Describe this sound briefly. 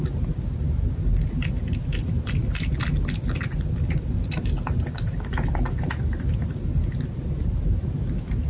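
Russian Blue cat eating soft wet food from a plate, chewing and licking with a quick, irregular run of small wet clicks and smacks.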